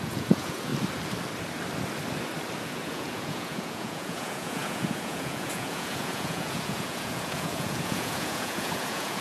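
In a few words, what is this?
surf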